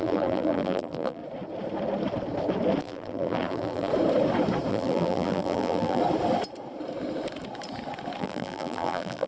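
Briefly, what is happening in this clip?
Cyclocross bike ridden hard over rough ground, heard from a camera mounted on the bike or rider: a steady rough rumble of tyres and rattling frame mixed with wind buffeting the microphone, with a few knocks from bumps.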